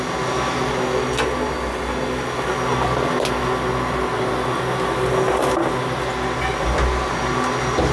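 A steady mechanical hum with a few light clicks and taps scattered through it.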